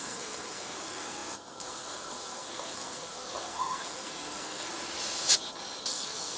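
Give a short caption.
GSI Creos PS.770 airbrush spraying paint, a soft, faint air hiss that breaks off briefly several times between passes.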